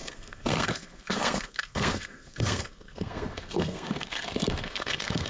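Footsteps crunching in snow at a walking pace, about one and a half steps a second.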